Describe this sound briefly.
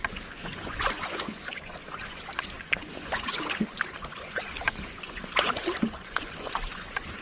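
Double-bladed kayak paddle dipping into calm sea water stroke after stroke.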